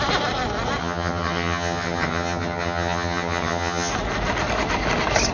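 Small electric motor and gearbox of a 1/18-scale RC crawler whining as it crawls over rocks, the pitch wavering up and down with the throttle.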